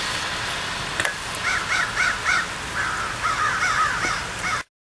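Bald eagle calling in two runs of quick, piping notes, the second run longer, over a steady hiss. A sharp click comes about a second in, and the sound cuts off abruptly near the end.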